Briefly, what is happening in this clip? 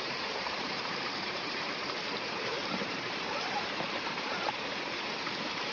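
Creek water rushing steadily down a small rocky waterfall, an even, unbroken splashing.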